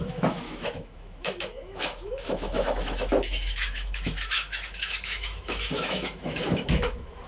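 Someone rummaging through small hard objects while searching for something: a run of clicks, clinks and rustling, with a louder knock about six and a half seconds in.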